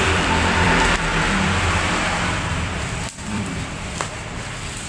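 Plastic bubble wrap crinkling and rustling as hands unwrap a small part, with a few sharp crackles near the end. Under it runs a steady low drone with a hiss, the loudest sound, which fades out about three seconds in.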